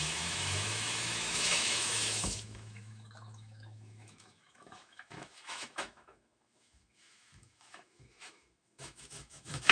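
Kitchen faucet running into the sink for about two and a half seconds, then shut off. After that come scattered quiet taps of a knife slicing bell peppers on a wooden cutting board.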